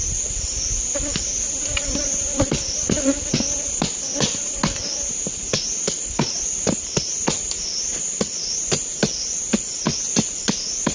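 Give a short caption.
Machete blade chopping and shaving bamboo in many quick, irregular strokes.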